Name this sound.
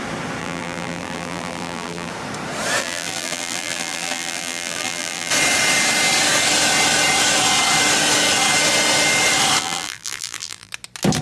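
hair dryer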